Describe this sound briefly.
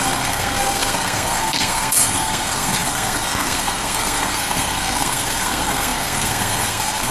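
Chickpeas frying in a kadai on a gas flame.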